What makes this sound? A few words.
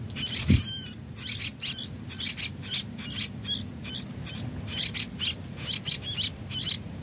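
nestling bird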